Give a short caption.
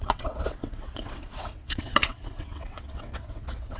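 Close-miked eating sounds: wet chewing of spicy instant noodles and meatballs in broth.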